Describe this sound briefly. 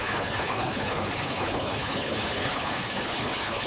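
Steam train hauled by tank engine 600 "Gordon" running past at close range: a steady mix of the engine's steam hiss and the coaches' wheels rolling over the track, with a few faint clicks from the rail joints.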